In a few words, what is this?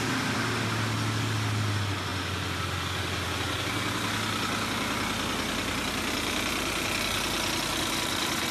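car engine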